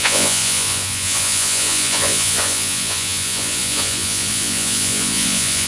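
Pork and vegetables sizzling in a hot wok as they are stir-fried, with the spatula now and then clicking and scraping against the pan. The sizzle cuts off suddenly near the end.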